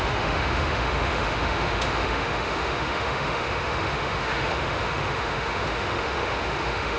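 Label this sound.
vehicle engine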